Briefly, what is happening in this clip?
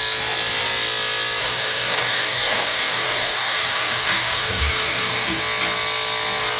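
Electric dog grooming clippers fitted with a #5 blade, running with a steady motor hum.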